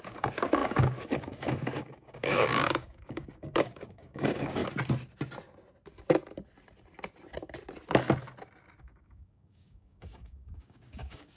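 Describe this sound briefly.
A plastic action figure being handled and fitted into its cardboard box.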